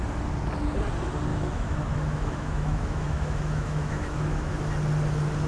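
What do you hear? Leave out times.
Jet ski engine running hard to pump water up the hose of a water jet pack, under the hiss and splash of the water jets.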